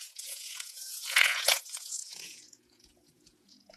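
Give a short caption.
Close-up food-prep sounds with no talking.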